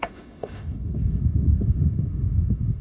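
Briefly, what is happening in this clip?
Fresh green tea leaves being roasted in a hot stone pot, stirred and tossed with a wooden spatula: irregular sharp clicks of the spatula against the stone over a low steady hiss.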